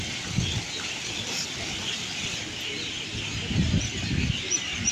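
Many birds chirping and calling at once in a dense chorus, with a few low thumps about three and a half seconds in.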